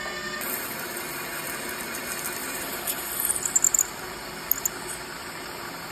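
Metal lathe spinning a metal part while a drill held in the tailstock chuck cuts into it. A short spot-drilling pass with a steady whine gives way to a twist drill boring in, with a rougher cutting noise and a few sharp squeaks past the middle. The sound cuts off suddenly near the end.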